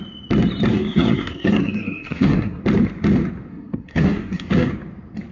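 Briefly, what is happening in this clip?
Fireworks going off in quick succession.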